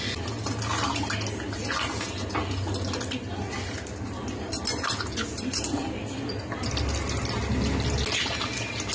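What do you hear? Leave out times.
Spatula clicking and scraping against a pan of simmering paneer gravy as cream is stirred in: irregular knocks and scrapes, a few of them sharper, over a low steady background.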